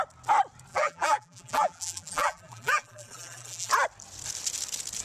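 A small dog barking in play: about eight sharp, high barks, roughly two a second, which stop about three and a half seconds in.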